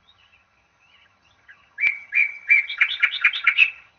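A songbird singing: starting about halfway in, three clear high notes followed by a faster run of about seven notes.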